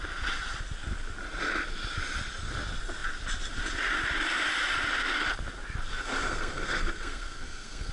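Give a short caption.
Snowboard sliding and carving over packed snow, a steady scraping rush that swells and fades, with wind buffeting the microphone.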